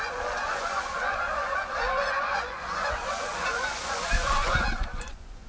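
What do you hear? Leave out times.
A flock of geese honking in short, repeated, overlapping calls.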